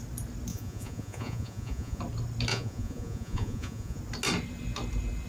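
Congo African grey parrot making faint, scattered beak clicks, about a dozen, with one sharper click near the end.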